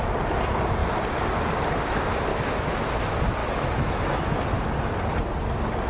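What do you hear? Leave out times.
Wind buffeting the microphone over a steady wash of sea waves.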